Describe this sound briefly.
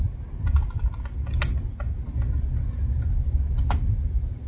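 Scattered light clicks and taps of a screwdriver and small plastic parts as screws are worked out of a trolling motor's control head housing, over a low steady rumble.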